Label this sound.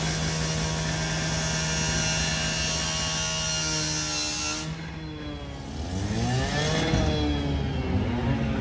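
power saw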